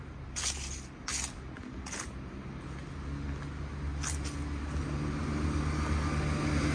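Street traffic: a vehicle engine running with a steady low hum, with a few sharp clicks in the first half. A passing vehicle grows louder toward the end.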